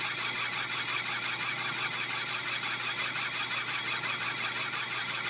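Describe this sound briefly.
Metal lathe turning a large steel clutch hub with the cutting tool working its face, giving a steady high-pitched whine over the hum of the machine.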